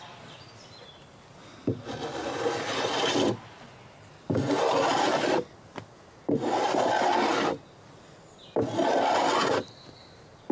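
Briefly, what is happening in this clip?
Hand plane shaving a wooden deck board: a knock.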